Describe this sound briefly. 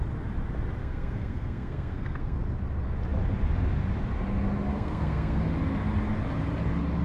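Motor vehicle traffic on a street: a steady low engine and tyre rumble.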